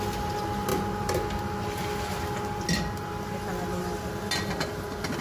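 Kitchen cookware and utensils clinking: about five sharp metallic taps, the loudest about two and a half seconds in with a short ring, over a steady background hum.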